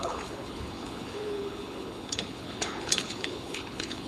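A plastic kitchen utensil clicking and knocking against crab legs and a stainless-steel stockpot as seafood is pushed into place, with a cluster of sharp clicks about two to three seconds in over a steady background hiss.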